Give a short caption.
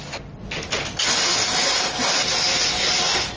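Roller window shade being raised by its pull chain.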